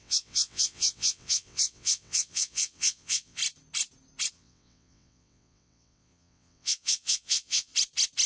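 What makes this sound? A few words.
bulbul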